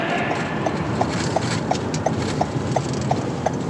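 Car turn-signal indicator ticking steadily, about three short pitched ticks a second, over faint engine and road noise inside the car.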